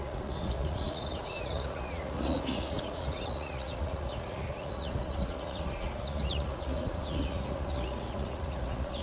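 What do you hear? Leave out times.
Open-air ambience of small birds twittering continuously, over a low wind rumble on the microphone and a faint steady hum.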